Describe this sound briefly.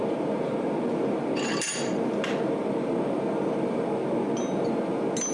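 A steady, even rushing roar of shop noise.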